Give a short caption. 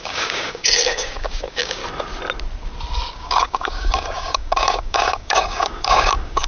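Metal flashlight head being unscrewed by hand.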